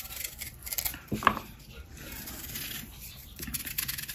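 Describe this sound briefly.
Sharp kitchen knife scraping and slicing along the tough peel of an unripe green banana, with the soft rubbing of hands on the fruit.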